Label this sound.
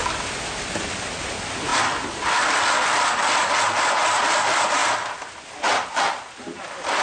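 rattling balls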